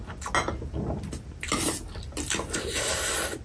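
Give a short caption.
Close-miked eating of noodles: chopsticks clicking and tapping against a foil tray and bowl.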